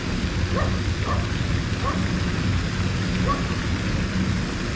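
Steady wind noise on the microphone, with a faint low hum underneath and a few faint short chirps.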